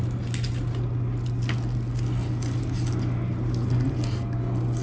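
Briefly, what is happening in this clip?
A person chewing food, with scattered small clicks, over a steady low hum.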